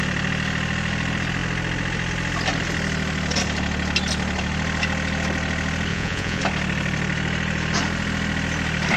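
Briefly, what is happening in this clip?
Hitachi EX30 mini excavator's diesel engine running steadily as the machine works, with scattered sharp clicks and knocks as the bucket rakes through dry grass and brush.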